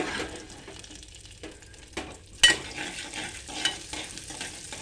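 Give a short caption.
Green chillies and tempering seeds frying in hot oil in an aluminium pressure-cooker pan: a steady sizzle, with a steel spoon stirring and scraping against the pan.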